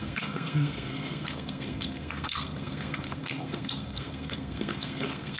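A person chewing a mouthful of rotisserie chicken, with faint, irregular clicks.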